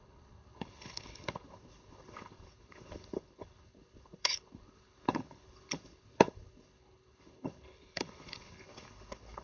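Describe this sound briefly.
Kitchen utensils knocking and clinking against dishes in scattered single clicks.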